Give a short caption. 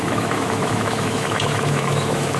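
Pempek fish cakes deep-frying in hot oil in a pan: a steady bubbling sizzle with scattered small pops and crackles, over a faint steady hum.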